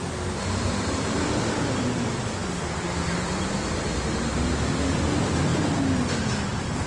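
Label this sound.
traffic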